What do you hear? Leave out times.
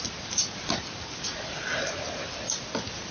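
Homemade glue and baking-soda slime being stretched and pulled between the fingers, giving faint, irregular sticky clicks and pops.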